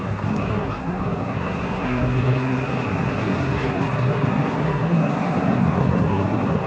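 Road traffic: steady traffic noise with the low hum of a vehicle engine, growing a little louder from about one and a half seconds in.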